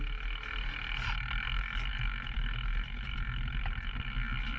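Mountain bike descending a downhill trail, heard through the two helmet or bike cameras' microphones. Wind buffets the mics in a steady rumble, over continuous tyre and drivetrain noise, with scattered sharp clicks and knocks from the bike rattling over rough ground.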